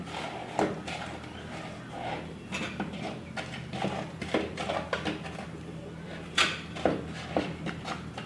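Irregular light clicks and knocks, a few every second, with one sharper knock about six and a half seconds in, over a steady low hum.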